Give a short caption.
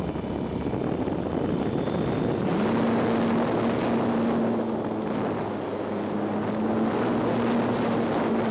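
Onboard sound of a GWS Slow Stick RC plane in flight: its electric motor whines and the propeller buzzes over wind rush on the camera's microphone.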